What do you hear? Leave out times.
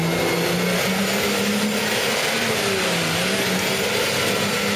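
Nissan Patrol GR's engine revving hard over and over as the 4x4 struggles, stuck deep in a mud bog. The revs climb and fall in long surges several times.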